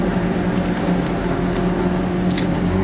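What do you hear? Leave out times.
Audi TT's engine heard from inside the cabin, running at low, fairly steady revs, its pitch rising and dipping slightly as the car drives.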